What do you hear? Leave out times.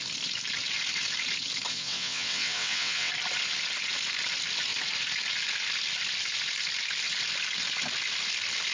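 Hot oil sizzling in an aluminium wok as food deep-fries.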